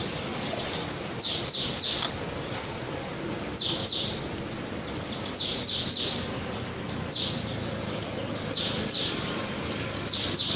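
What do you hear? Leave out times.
A bird calling over and over.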